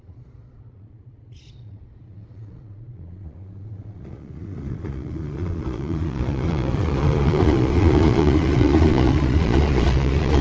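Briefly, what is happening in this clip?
JR Kyushu 787-series electric train passing at speed.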